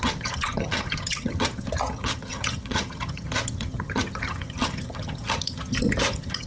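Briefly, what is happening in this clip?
Close-miked chewing of a crunchy vegetable salad of peppers and cucumber with herring: a dense run of crisp, quick crunches and bites as the food is chewed.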